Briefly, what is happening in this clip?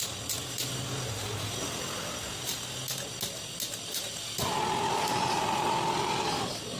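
Butane canister torch: its igniter clicks several times without catching.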